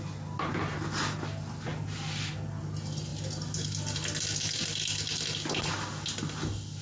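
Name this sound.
frying oil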